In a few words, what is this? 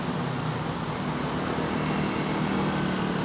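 scooter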